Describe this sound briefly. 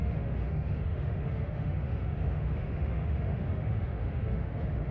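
Covered hopper cars of a freight train rolling past over a girder bridge: a steady rumble of steel wheels on rail, with no single clank or horn standing out.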